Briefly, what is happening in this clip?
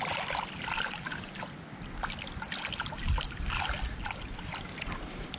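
Shallow water sloshing and splashing at a rocky shore, with a scatter of sharp clicks and crunches from handling on the stones.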